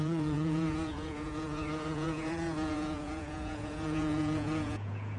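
A flying insect buzzing close by: a steady buzz that wavers slightly in pitch, cutting off abruptly about five seconds in.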